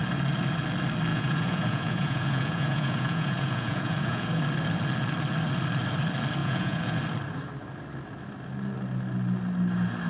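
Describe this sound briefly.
Brazing torch flame hissing steadily while a capillary tube is brazed into a refrigerator's filter drier.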